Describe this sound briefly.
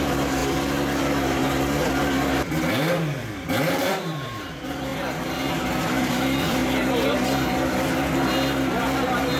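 Several 125cc race motorcycle engines idling together on the starting grid, a steady drone with rises in pitch as riders blip the throttle.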